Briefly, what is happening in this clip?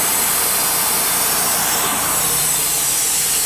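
Wood-Mizer LT35 HD portable band sawmill running, its band blade cutting a board off a black cherry cant.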